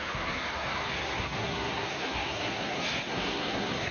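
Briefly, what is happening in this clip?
Surf washing up over a wet pebble beach.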